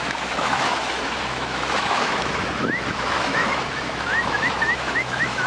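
Wind and choppy sea water rushing past a small boat, with the low steady hum of its idling engine underneath. About halfway through, a quick run of short high chirps begins and carries on to the end.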